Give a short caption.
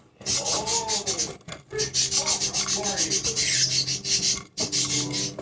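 Pet hedgehog chewing cockroaches: fast runs of crisp crunching as it bites through the insects' hard shells, broken by a few short pauses.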